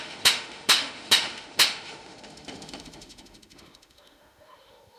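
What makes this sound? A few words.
metal gate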